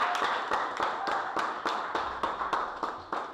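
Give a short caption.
Audience applauding.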